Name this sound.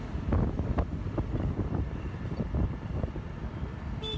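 traffic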